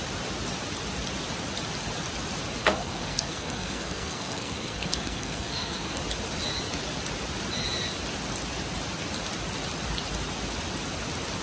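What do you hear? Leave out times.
Heavy rain falling steadily on a pond and the leaves around it.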